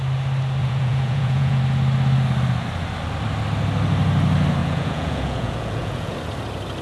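First-generation Toyota Sequoia's V8 engine running as the SUV drives up toward and past the camera. The engine note grows louder, then changes about two and a half seconds in, and swells again as it passes.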